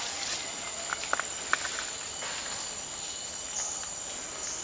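Steady high-pitched drone of forest insects, with a few short clicks about one and a half seconds in.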